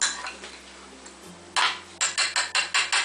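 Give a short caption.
Metal spoon clinking against the side of a clear cup as it stirs a thick glue mixture for slime.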